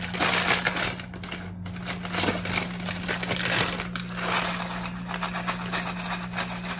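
A bag of batata palha (shoestring potato sticks) crinkling as it is handled and poured over a plate, in irregular rustling spells.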